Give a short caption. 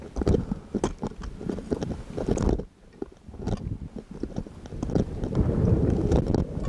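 Climbers' crampon footsteps crunching into snow and scraping on rock, close to the microphone, in an uneven rhythm.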